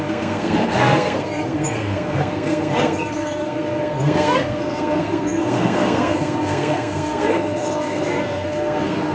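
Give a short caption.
Motorised wood-pressed oil mill (chekku) running steadily, its rotating pestle grinding niger seed in the mortar, with a constant mechanical hum. Short rising squeaks and creaks come again and again from the pestle working against the mortar.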